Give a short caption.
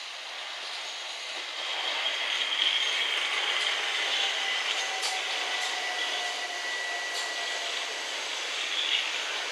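Southern Class 377 electric multiple unit running through the station at speed: steady wheel-on-rail noise with a high whine and a few sharp clicks as the wheels cross rail joints.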